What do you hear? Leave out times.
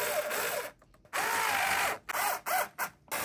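Electric screwdriver whirring in several short bursts, its motor pitch bending under load, as it drives screws into 3D-printed plastic. Before it come a few faint clicks and rubs of plastic parts being fitted together, one sharp snap among them.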